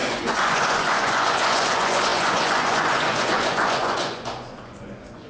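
Audience applauding: a burst of clapping that starts just after the beginning, holds for about four seconds, and dies away about four and a half seconds in.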